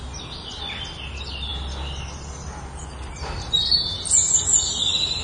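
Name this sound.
songbird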